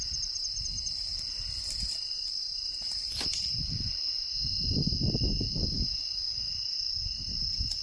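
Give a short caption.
Crickets calling: a steady, high continuous trill.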